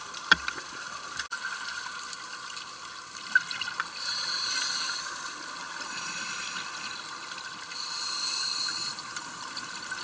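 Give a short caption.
Underwater scuba-dive sound.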